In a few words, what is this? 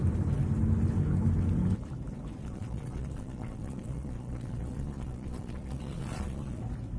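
wok stirring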